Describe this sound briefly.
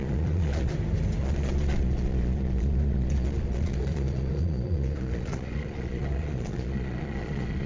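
Alexander Dennis Enviro400 MMC double-decker bus running, heard from inside the lower deck: a steady engine and drivetrain rumble with scattered interior rattles and clicks.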